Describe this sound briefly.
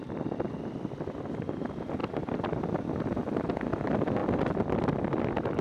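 Wind rushing hard against the microphone of a moving motorcycle.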